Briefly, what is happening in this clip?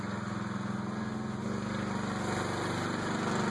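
Craftsman lawn tractor's single-cylinder 16 hp Briggs & Stratton engine running steadily under load as the tractor is driven. The drive is through its freshly flushed and refilled six-speed Peerless gear-drive transaxle, which was being worked through the gears.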